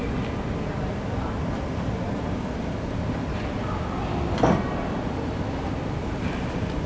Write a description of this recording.
"Round noon with sun and dog in the time of COVID19" Soundscape, Chapter XXV of Ascolto il tuo cuore, città, Saturday March 22th 2020. Fixed position on an internal terrace at San Salvario district Turin, eighteen days after emergency disposition due to the epidemic of COVID19. Start at 11:41 a.m. end at 00:43 a.m. duration of recording 1h'01’30”.